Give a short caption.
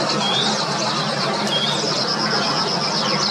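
Marshland birdsong: a continuous high, finely pulsing trill.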